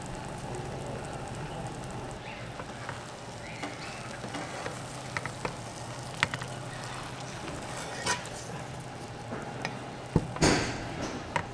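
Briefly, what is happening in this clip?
Ostrich egg frying in oil in a nonstick pan, a steady sizzle.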